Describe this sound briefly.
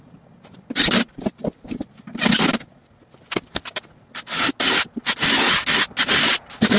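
Cordless drill/driver driving screws into pine boards in a run of short, evenly spaced bursts, with sharp knocks of wood and tools being handled before and after.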